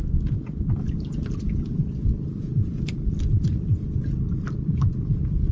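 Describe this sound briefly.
Water lapping against the hull of a small outrigger canoe under a steady low rumble of wind on the microphone, with scattered light clicks and splashes.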